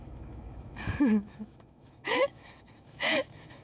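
A baby's breathy, gasping vocalizations: three short sounds about a second apart.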